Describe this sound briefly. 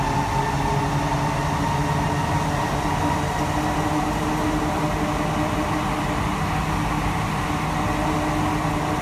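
Inside a rubber-tyred Alstom NS-16 metro car under way: a steady rolling din with the whine of the traction motors.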